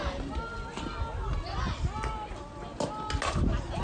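Sharp crack of a softball bat hitting the ball about three seconds in, with a second sharp click a moment later, over faint background voices.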